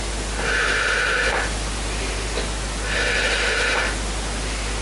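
A woman's faint breathing during a side-lying leg-lift exercise: two breaths of about a second each, the first near the start and the second past the middle, each ending with a small click.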